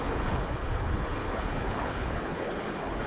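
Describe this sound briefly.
River water rushing steadily around a raft, with wind buffeting the microphone.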